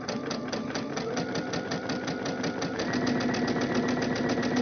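Domestic sewing machine stitching a seam at a short stitch length: rapid, even needle strokes over a motor whine that steps up in pitch twice, about one and three seconds in, as the machine speeds up.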